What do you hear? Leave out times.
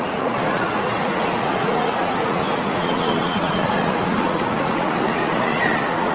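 Steady insect drone: a constant high-pitched buzz over an even background hiss.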